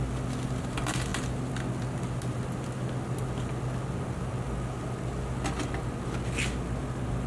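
Wooden chopsticks clicking and scraping against crisp air-fried tofu and the air fryer's nonstick basket, a few light taps about a second in and again near the end, over a steady low hum.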